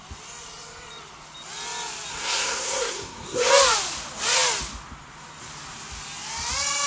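FPV racing quadcopter's small electric motors whining, the pitch swooping up and down as the throttle changes. It comes in louder about two seconds in, is loudest in two quick swoops around the middle, and holds a steadier whine near the end.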